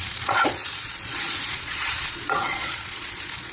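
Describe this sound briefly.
Masala-coated brinjal slices sizzling in oil in a metal pan while a metal spoon stirs and turns them, scraping and clicking against the pan.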